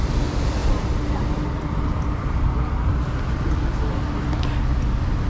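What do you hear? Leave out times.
Steady outdoor street ambience: a continuous low rumble with a faint steady hum, and scattered voices of passers-by in the background.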